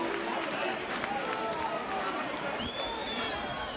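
Football crowd on a terrace: many voices talking and calling at once. A high whistle is held for about a second near the end.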